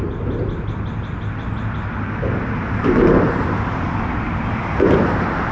under the Parmer Ln overpass, Austin TX
sounds of the highway above as cars pass overhead